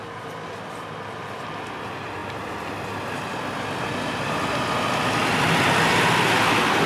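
Farm tractor with a front loader approaching along a narrow lane and passing close by, its diesel engine running and growing steadily louder, loudest about six seconds in.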